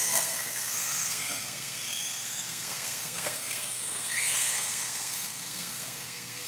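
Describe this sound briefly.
Several radio-controlled off-road cars racing on a clay track: a steady high hiss of motors and tyres, with motor whines that rise and fall as the cars accelerate and brake, and sharp clacks now and then.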